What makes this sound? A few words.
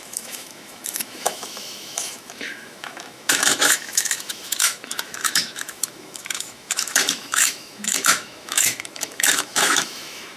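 plastic toy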